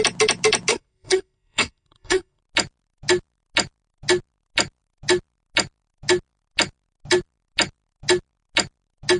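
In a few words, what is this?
ticking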